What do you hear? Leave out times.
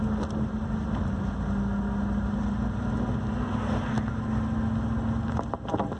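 Engine and road noise of a moving vehicle heard from inside, a steady low rumble with wind noise on the microphone.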